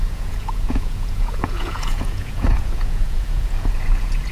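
Kayak on open water: a steady low rumble of water and wind against the boat, with a few light knocks of gear or paddle on the hull, the loudest about two and a half seconds in.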